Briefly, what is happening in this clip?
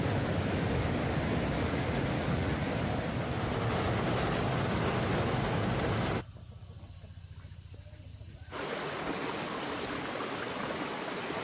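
Steady rushing of running water with no distinct events. Its level jumps abruptly several times.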